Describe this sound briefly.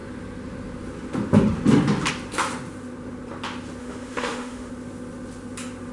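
Knocks, clicks and crackles of a large sheet of sign material being handled at a roller machine, over a low steady hum.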